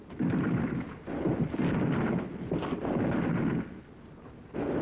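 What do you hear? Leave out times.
Scattered gunfire of single shots and short bursts.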